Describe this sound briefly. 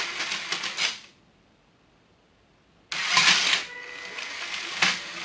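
Vintage 9V Lego trains running on plastic track: a clicking, rattling clatter of wheels and plastic parts with a faint motor whine.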